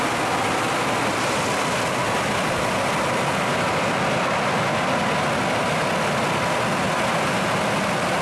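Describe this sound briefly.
Ceccato Hydrus Tech rollover car wash in its drying stage: the dryer blowers give a steady, loud rush of air with a faint steady hum.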